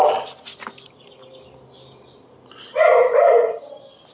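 A dog barking: one bark at the start, then two quick barks about three seconds in.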